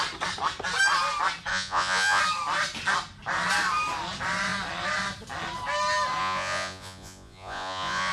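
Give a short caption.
Domestic geese honking over and over, many calls overlapping, with ducks calling among them.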